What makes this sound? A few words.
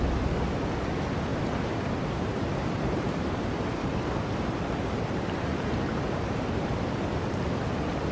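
wind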